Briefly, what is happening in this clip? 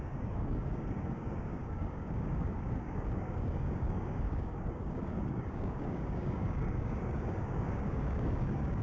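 Motorcycle on the move: a steady rumble of wind over the microphone, mixed with engine and road noise.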